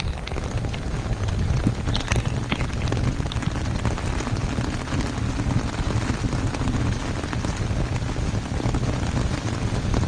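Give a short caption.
Heavy rain falling on an umbrella: a steady hiss dense with individual drop hits, over a steady low rumble.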